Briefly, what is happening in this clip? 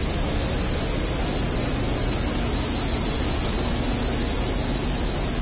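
Engine-room machinery of a container ship, with the diesel auxiliary engines running. It makes a loud, unchanging drone with a thin high whine held steadily over it.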